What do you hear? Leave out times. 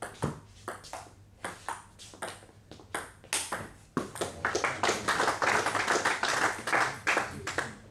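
Table tennis rally.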